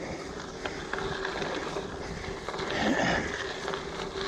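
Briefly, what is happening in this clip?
Giant Fathom mountain bike rolling along a dirt and gravel trail: steady tyre and frame rattle noise.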